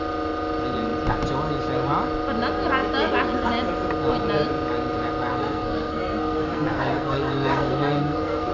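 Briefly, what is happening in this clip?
Steady electrical hum made of several fixed tones, with faint voice-like sounds coming and going in the background.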